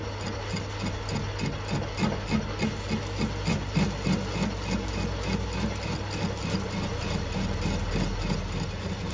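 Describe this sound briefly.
Metal lathe running under cut, its tool turning a disc harrow hub held in the chuck: a steady machine hum with a fast, even pulsing.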